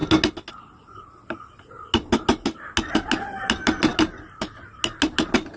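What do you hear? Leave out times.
Mallet tapping a carving chisel into wood.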